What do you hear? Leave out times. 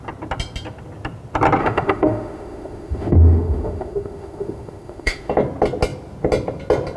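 Ceramic wash basin and pedestal being handled and shifted into position: a run of light knocks and clinks in clusters.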